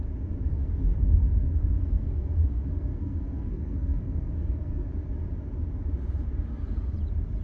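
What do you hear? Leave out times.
Road noise of a car cruising at highway speed: a steady low rumble of tyres and wind heard from inside the car.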